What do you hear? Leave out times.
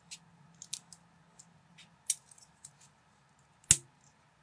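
LEGO-compatible plastic bricks clicking and snapping together as they are pressed on and handled by hand: sharp, irregular clicks with a few short rustles between.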